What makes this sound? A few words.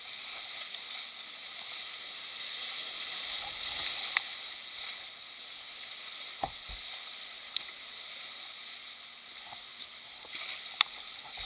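water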